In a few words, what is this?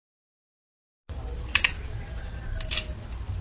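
handling noise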